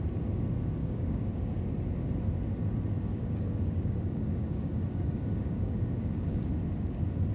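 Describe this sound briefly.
Steady cabin noise inside an Airbus A320 on its approach: a deep, even rumble of the engines and rushing air.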